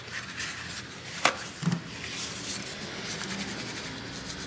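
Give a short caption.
Hands handling tools on a workbench.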